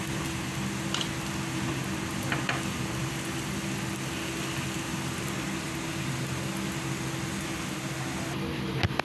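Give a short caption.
Bread slices sizzling as they fry in butter-and-sugar caramel in a nonstick pan, with a few sharp taps of a wooden spatula against the pan. A steady low hum runs underneath.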